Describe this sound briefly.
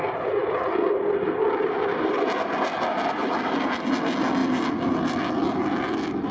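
Eurofighter Typhoon FGR4's twin Eurojet EJ200 turbofans in display flight.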